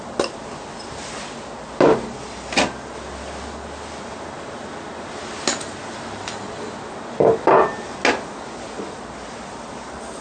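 Small glass dishes knocking and clinking against a glass mixing bowl as flour is tipped in: a scatter of sharp taps, the loudest about two seconds in, and a quick run of three a little after eight seconds.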